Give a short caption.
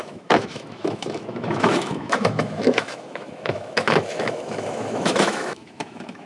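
Skateboard wheels rolling on a wooden ramp, with sharp clacks of the board popping and landing.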